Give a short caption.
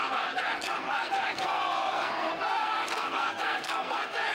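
The New Zealand All Blacks performing the haka, a chant shouted together by the team, over the noise of a large stadium crowd.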